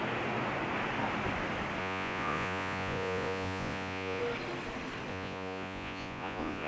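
Steady road traffic noise from vehicles passing on the street, with men's voices talking in the background that become clearer near the end.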